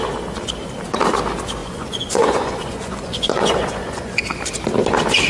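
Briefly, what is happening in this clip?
Tennis rally on a hard court.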